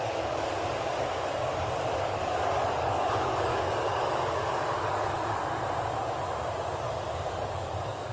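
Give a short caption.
Boeing 737-800's CFM56 turbofan engines running at taxi power as the jet rolls past close by: a steady jet rumble with a high whine that falls slightly in pitch.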